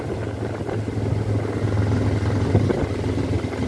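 A vehicle's engine running with a steady low drone and rumble.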